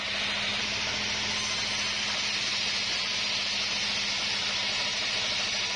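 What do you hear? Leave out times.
Vertical band sawmill running steadily, its blade cutting lengthwise through a log, with a motor hum under the hiss of the cut.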